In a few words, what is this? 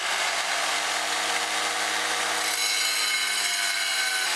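tile saw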